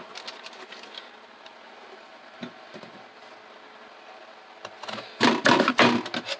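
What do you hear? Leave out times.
Kitchen knife chopping a peeled potato on a wooden cutting board.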